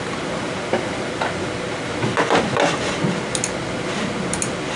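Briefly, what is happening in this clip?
Computer mouse clicking: sparse single and double clicks.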